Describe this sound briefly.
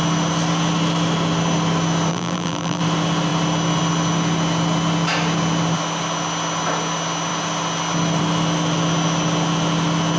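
Beko front-loading washing machine's drum motor humming as it tumbles the load.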